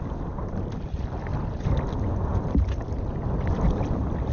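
Sea kayak paddle strokes dipping and splashing in choppy water, with wind rumbling on the microphone.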